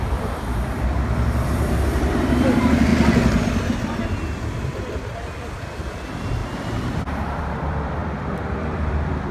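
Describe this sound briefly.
MBTA transit bus engines.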